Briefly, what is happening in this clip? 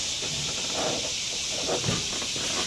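A steady, high-pitched insect chorus, with a few faint splashes and knocks as a bass is lowered into the water by hand and released.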